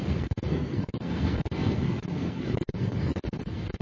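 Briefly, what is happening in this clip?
Steady rumbling wind noise on a helmet-mounted camera's microphone while a horse canters, its hoofbeats under the wind.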